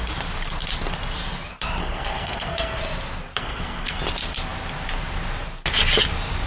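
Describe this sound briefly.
Small sharp clicks and taps from a thin tool working at the bottom edge of a laptop LCD panel.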